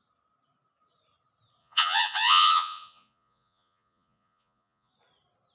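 Male green junglefowl crowing once, a short hoarse crow lasting a little over a second, about two seconds in. Faint chirps of small birds are heard around it.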